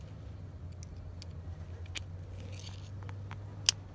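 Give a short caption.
Lock pick and tension wrench working the pins of a four-pin Master Lock bike lock.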